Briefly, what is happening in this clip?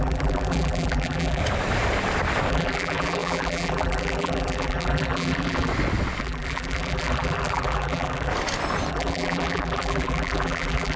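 Mountain bike riding downhill on a dirt and gravel trail.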